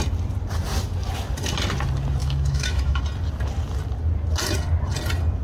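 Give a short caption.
Metal hoe blade chopping and scraping into dry, stony soil, drawing earth up around young corn plants.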